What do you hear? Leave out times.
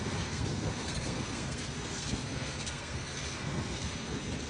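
Freight train's open-top hopper cars rolling past: a steady rumble of steel wheels on rail, with repeated clacking as the wheels cross rail joints.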